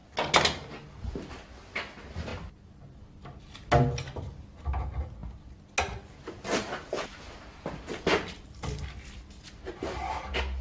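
Irregular light knocks, clicks and rubbing from hands handling a bowstring, arrow and small tools at a wooden workbench.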